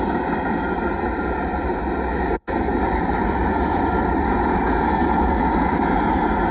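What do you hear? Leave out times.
Freight train cars, covered hoppers and boxcars, rolling steadily past at close range, a continuous rumble of steel wheels on the rails.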